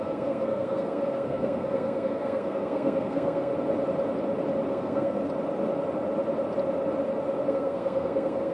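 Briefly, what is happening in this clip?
Steady road and engine noise of a car driving at highway speed, heard from inside the cabin.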